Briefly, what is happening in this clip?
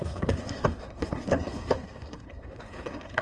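Hands unboxing a toy set. For the first part there is muffled handling with a few light clicks. After a short lull, a dense run of sharp plastic clicks and taps follows, with packaging crinkling and tearing.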